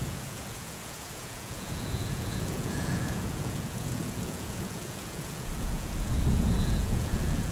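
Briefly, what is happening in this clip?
Steady rain with rolling thunder.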